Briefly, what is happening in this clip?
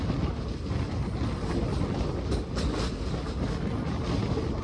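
Passenger train running at speed, heard from the open doorway of a coach: a steady loud rumble and rattle of wheels on rail with rushing air.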